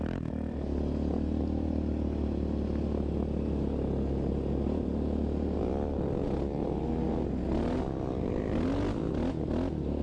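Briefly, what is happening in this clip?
Yamaha Raptor 700R's single-cylinder engine running hard as the quad is ridden along a dirt trail, its pitch rising and falling with the throttle.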